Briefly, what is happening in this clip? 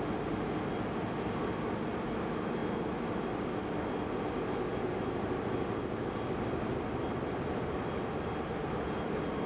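Steady, loud drone of running diesel machinery in a ship's engine room, an unbroken mechanical din with a few steady tones through it.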